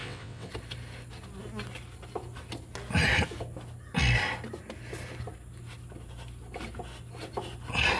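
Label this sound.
breathing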